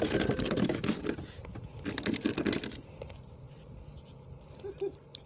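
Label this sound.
handling noise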